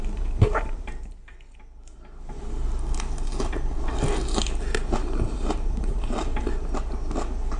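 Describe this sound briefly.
Close-miked chewing of a mouthful of spiced rice eaten by hand, full of small clicks.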